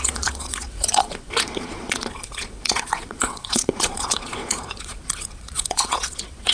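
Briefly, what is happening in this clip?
A person chewing bubblegum close to the microphone.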